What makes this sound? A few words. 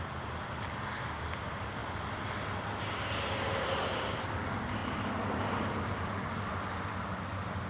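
train horn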